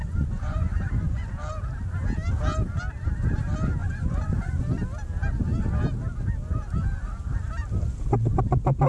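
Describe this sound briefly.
A large flock of Canada geese honking and cackling, many calls overlapping without pause, with wind buffeting the microphone.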